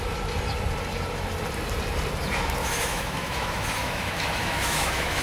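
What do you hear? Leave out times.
Diesel articulated lorry approaching at low speed, its engine hum growing steadily louder. It passes close by.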